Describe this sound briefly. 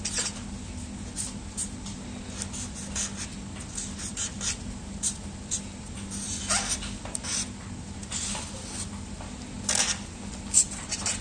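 Black felt-tip marker drawing on a sheet of paper: faint, scratchy strokes in quick irregular runs.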